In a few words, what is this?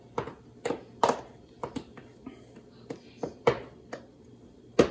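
hands mixing flour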